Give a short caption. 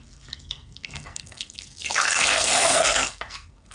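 Clear liquid pouring in a thin stream from a snipped plastic piping bag into a bowl of glue and colours.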